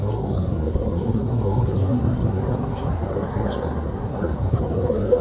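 A dove cooing, a low note repeated in short phrases, with a few brief high bird chirps, over a steady low rumble of wind on the microphone.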